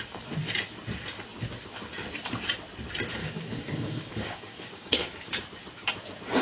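Eating by hand, heard close up: chewing and lip smacks, mixed with fingers gathering rice across a steel plate. Many small clicks throughout, with one louder click near the end.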